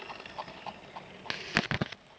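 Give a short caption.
Hornby OO gauge model train running on sectional track.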